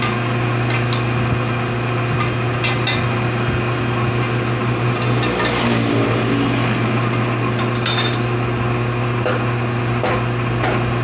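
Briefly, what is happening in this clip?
Metal lathe running with a car flywheel spinning in its chuck for refacing.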